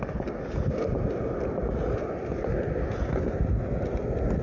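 Skateboard wheels rolling on concrete: a steady rumble with scattered small clicks and knocks.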